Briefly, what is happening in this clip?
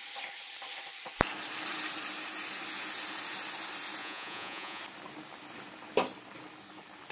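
Chicken curry with potatoes sizzling in oil in a pan as it is stirred, with a few sharp knocks of the utensil against the pan.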